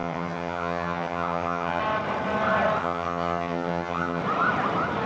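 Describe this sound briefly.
Police escort sirens sounding short rising and falling whoops at the head of an approaching motorcycle column, over the steady noise of the engines.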